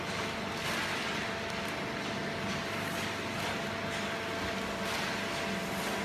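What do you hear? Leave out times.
Fully automatic horizontal hydraulic baler and its inclined conveyor running.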